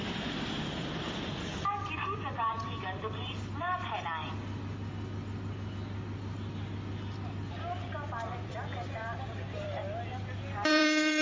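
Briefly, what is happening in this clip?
DEMU (diesel-electric multiple unit) train's diesel engine running with a steady low hum under scattered voices.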